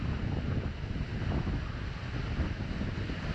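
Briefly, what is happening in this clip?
Sea waves surging and washing against a shoreline rock right at the microphone, with wind noise on the microphone.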